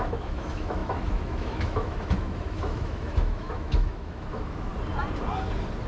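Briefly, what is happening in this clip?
Escalator running: a steady low rumble with light scattered clicks from the moving steps, under faint voices of people around.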